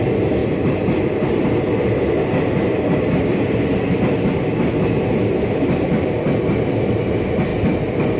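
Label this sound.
train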